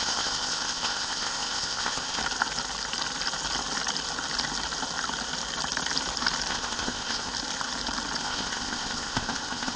Recording of my flush refill. Korg CM300 Contact Mic. H6 Recorder.